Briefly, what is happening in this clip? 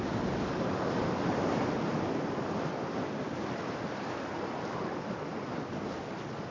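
Ocean surf.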